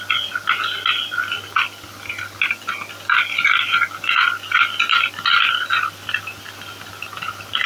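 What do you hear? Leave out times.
Metal spoon stirring a thick mixture in a cut-glass bowl, clinking and scraping against the glass in irregular taps with a ringing tone.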